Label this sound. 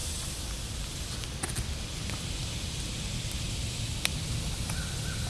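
ambience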